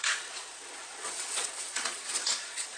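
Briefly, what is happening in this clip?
Several sharp plastic clicks and taps as wiring-harness connectors are handled and pushed into their sockets on a TV mainboard.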